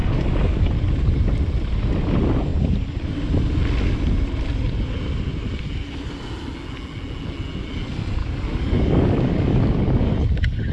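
Wind buffeting an action camera's microphone and mountain-bike tyres rumbling over a dirt-and-gravel trail during a fast descent. The rush eases off about halfway through, then builds again, with one sharp click near the end.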